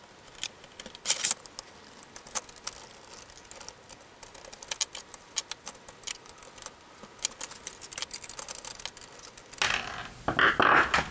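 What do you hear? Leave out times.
Small clicks, ticks and scrapes of a screwdriver and fingers working on a laptop motherboard and its metal frame.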